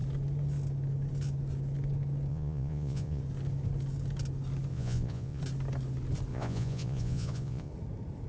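A 4x4's engine droning steadily at a fixed pitch as it drives through deep snow, heard from inside the cabin, with scattered clicks and knocks; the drone drops away about seven and a half seconds in.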